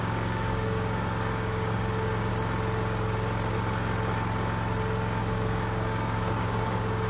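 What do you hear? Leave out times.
Wolfe Ridge Pro 28C log splitter's engine running steadily at an even speed, a constant low hum with a steady higher tone over it.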